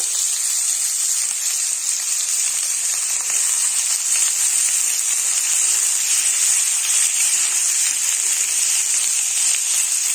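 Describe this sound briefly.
Onions and green chillies dropped into hot oil in a wok, sizzling loudly.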